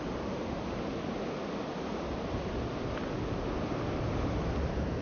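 Sea surf washing steadily against the rocks at the foot of a cliff, mixed with wind rumbling on the microphone that grows stronger in the second half.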